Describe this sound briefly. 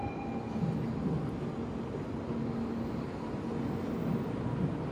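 Steady rumble and hum of a busy shinkansen station platform with trains in the tracks alongside.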